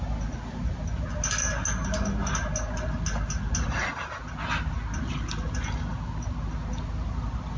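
Twigs and leaves of a tree branch crackling and snapping as a bully-breed puppy grips and tugs it. The crackles come in a busy run about one and a half to two seconds in, then scatter until about five and a half seconds. A steady low rumble runs underneath.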